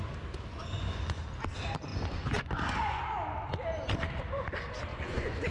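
Volleyball being played: a series of sharp slaps as hands and forearms strike the ball during a rally, the loudest a little under two and a half seconds in, over a steady low rumble from the moving camera.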